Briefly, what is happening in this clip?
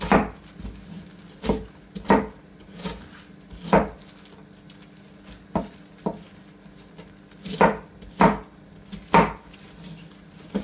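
Chef's knife dicing an onion on a plastic cutting board.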